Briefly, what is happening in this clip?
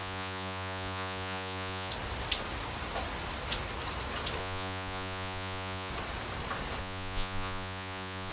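Steady rain falling, with many scattered sharp taps of individual drops striking close by.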